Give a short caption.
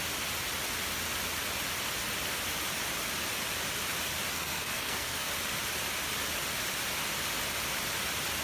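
Steady rain falling through leafy trees, mixed with a running brook, making an even hiss.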